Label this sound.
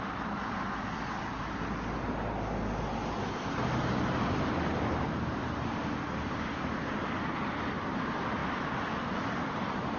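jet engine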